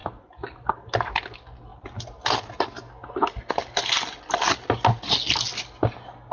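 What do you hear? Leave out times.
Trading cards and their packaging handled on a table: a string of sharp clicks and taps with short rustles, as cards are sorted and the next pack is opened.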